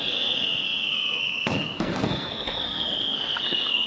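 Aerial fireworks display: a high-pitched whistle that slowly falls in pitch runs through, broken by two sharp bangs close together about halfway, and lighter cracks near the end.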